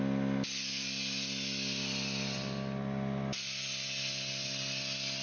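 Air hissing from a custom motorcycle's pneumatic air-ride suspension as it lets the bike down onto its frame: a loud hiss starting about half a second in, a brief break, then a second long hiss, over a steady electric hum.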